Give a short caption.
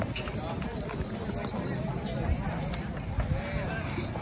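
Horses walking on a dirt track, their hoofbeats coming as irregular soft knocks, with people talking indistinctly in the background.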